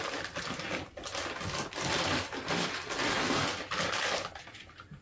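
Plastic wrapping crinkling and rustling in irregular handfuls as it is pulled off a router spindle by hand, loudest about three seconds in.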